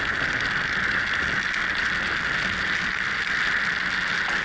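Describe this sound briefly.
Bicycle moving off and riding on an icy street.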